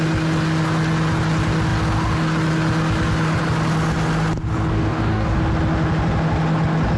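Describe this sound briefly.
Car engine held at high, steady revs during a burnout, over the hiss and squeal of a spinning tyre.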